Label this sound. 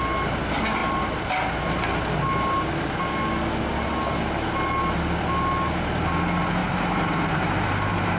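backhoe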